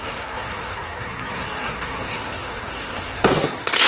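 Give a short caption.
Dominator Air Aid firework spraying sparks from the ground with a steady hiss.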